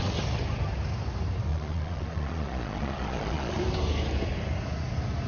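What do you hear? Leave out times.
A line of side-by-side UTVs and four-wheeler ATVs driving slowly past one after another, their engines giving a steady low drone.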